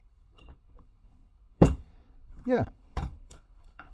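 A single sharp metal clank a little before halfway, with a brief ring, as the stainless steel pot and steel stove ring knock together, followed by a couple of lighter metal clicks near the end.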